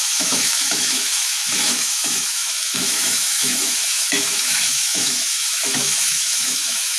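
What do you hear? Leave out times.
Ivy gourd and onions frying in oil in a kadhai, stirred with a wooden spatula as the masala is mixed in.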